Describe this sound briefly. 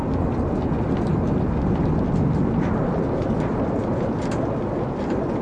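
Wood fire burning in a fireplace: a steady low rush of flames with scattered small crackles and pops from the burning logs.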